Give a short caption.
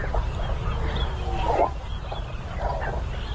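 A flock of common cranes calling: many short, overlapping trumpeting calls, one after another.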